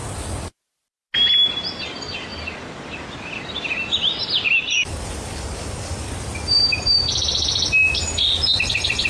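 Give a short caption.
Birds chirping and calling in short clusters of high notes over a steady outdoor background hiss.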